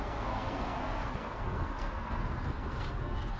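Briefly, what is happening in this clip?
Steady wind rushing over the microphone of an action camera on a moving bicycle, with the rumble of tyres on asphalt. Several cars pass in the other lane, each a swell of road noise that rises and fades.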